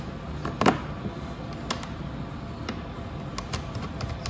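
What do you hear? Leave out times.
Scattered light clicks and ticks of bolts and a hand tool being worked while fastening an ATV's plastic body panels.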